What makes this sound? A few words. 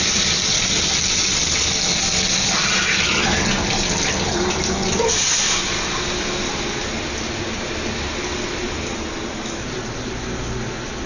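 bathtub faucet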